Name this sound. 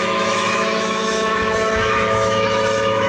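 gyroplane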